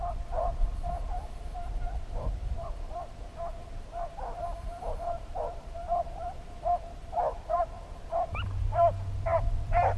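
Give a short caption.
Pack of beagles baying on a rabbit's scent trail.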